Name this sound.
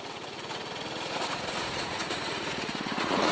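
go-kart engine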